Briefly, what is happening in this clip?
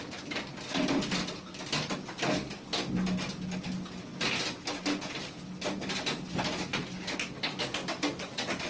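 Hailstones pelting down in a heavy hailstorm: a dense, unbroken clatter of rapid, irregular impacts.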